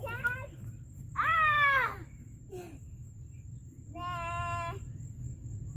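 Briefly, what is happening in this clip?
Young children shouting and squealing as they run and play on grass.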